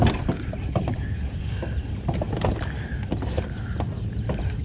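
Steady low rumble of wind and water around a small boat, with scattered light clicks and taps as a baitcasting reel is cranked and the rod handled.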